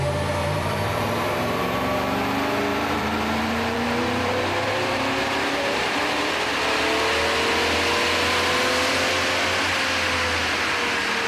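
1999 Holden VT SS Commodore's 5.0-litre V8 at full throttle on a chassis dyno during a power run, its note climbing steadily in pitch for about ten seconds as the revs rise, then dropping away near the end.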